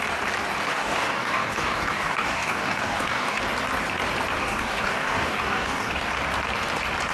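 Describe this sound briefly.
Sustained applause from many people clapping, a dense even patter with individual sharp claps standing out throughout.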